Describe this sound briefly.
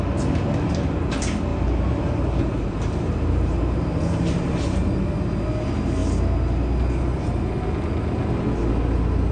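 Heuliez GX 327 city bus standing with its engine running steadily, with short hisses and clicks from time to time.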